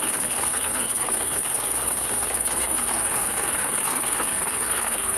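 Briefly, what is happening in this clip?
Steady rain in a forest with a continuous high-pitched insect trill over it, unchanging throughout.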